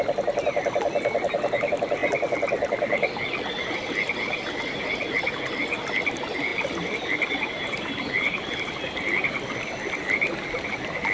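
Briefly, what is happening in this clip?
Jungle wildlife calling.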